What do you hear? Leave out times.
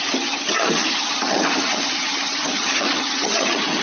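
Bitter gourd and meat sizzling as they fry in ghee in a steel pan, with a steady hiss and a slotted metal spoon stirring and scraping against the pan now and then.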